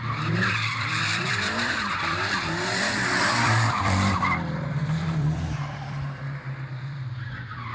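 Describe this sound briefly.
Drift cars' engines revving hard up and down on and off the throttle, with long spells of tyre squeal as they slide.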